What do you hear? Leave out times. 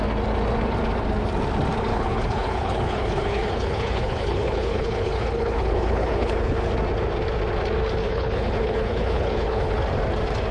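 1939 Fordson Model N tractor's 4.4-litre four-cylinder engine running steadily under load, pulling a Ransomes two-furrow trailed plough through the soil.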